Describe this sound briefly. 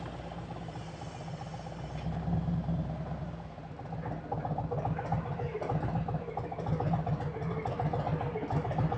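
Harley-Davidson Road Glide Special's Milwaukee-Eight 107 V-twin pulling steadily at cruising speed.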